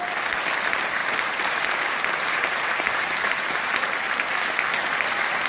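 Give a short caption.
Large theatre audience applauding, a dense, even clapping that holds steady throughout.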